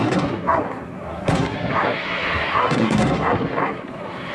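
Aerial fireworks shells bursting in a series of booms with rumbling tails, the sharpest crack about one and a half seconds in.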